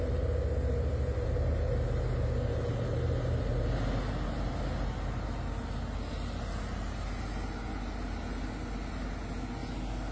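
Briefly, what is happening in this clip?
Heavy diesel tractor trucks hauling shipping containers, their engines rumbling steadily as they pull slowly up a climb.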